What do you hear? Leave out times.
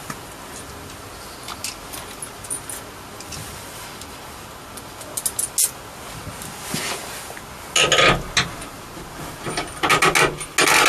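Metal bolts and washers clinking as they are handled and pushed into the steel mounting brackets on a van's rear door.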